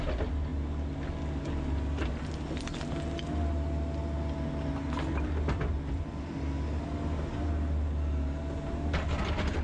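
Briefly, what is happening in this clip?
Bobcat E45 mini excavator's diesel engine running steadily under hydraulic load, heard from the cab. Over it.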